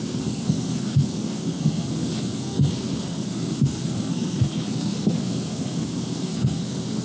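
Steady room noise with about six soft, low thumps spaced unevenly, the last one the loudest.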